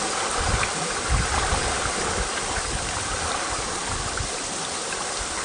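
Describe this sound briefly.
Small waves lapping on a shallow, rocky lakeshore, a steady wash of water with irregular low buffets of wind on the microphone.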